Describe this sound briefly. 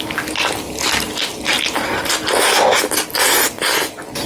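Chewing a spicy chicken wrap of flour tortilla, chicken and lettuce, with many small clicks and crackles, while gloved hands handle the tortilla.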